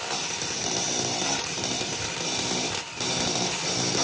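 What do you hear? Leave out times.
Hukan RH2900BL 21 V cordless brushless rotary hammer boring a hole through a plastered masonry wall with a hollow core bit.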